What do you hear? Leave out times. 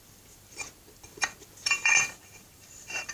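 Metal parts of a custom-made bottle-jack press clinking and knocking as the aluminium mould box and plates are handled and fitted onto the press, with several short clinks.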